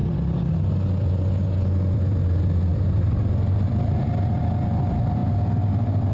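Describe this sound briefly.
Twin Suzuki outboard motors running steadily at speed, a loud continuous engine drone.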